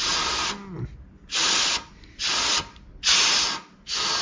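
Compressed air hissing from an air blow gun in five short blasts of about half a second each, pressed to an oil-line fitting on a Henderson motorcycle engine to pressure-test the oil line for air leaks.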